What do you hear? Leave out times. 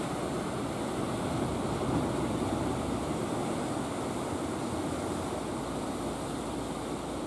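Heavy ocean surf breaking on a beach.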